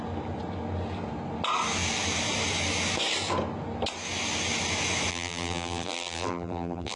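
Compressed air hissing out through the silencer speed controllers in the exhaust ports of a 5/2 double-pilot pneumatic valve as it drives a double-acting cylinder. The valve shifts with a sharp click four times, from about one and a half seconds in, and a spell of hiss follows each shift. The exhaust is throttled by the speed controllers, which sets how fast the cylinder strokes.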